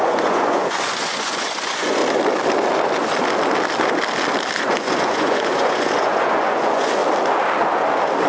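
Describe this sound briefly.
Skis rushing and scraping over hard-packed groomed snow on a downhill run, with wind buffeting the microphone and crackling through the noise.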